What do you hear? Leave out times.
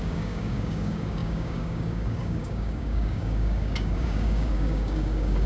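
Motor vehicle engine running steadily.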